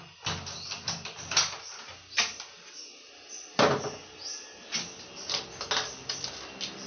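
Irregular clicks and knocks of a doorknob set and its latch being handled and fitted into a PVC door, with one louder knock about three and a half seconds in.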